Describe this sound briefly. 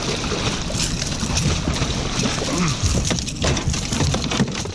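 A bluefish splashing at the surface and thrashing as it is lifted out on the line and swung into a boat's fish well, with sharp knocks against the hull and the other fish, over steady wind and water noise.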